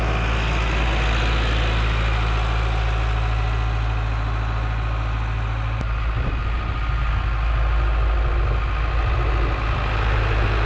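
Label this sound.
tractor engine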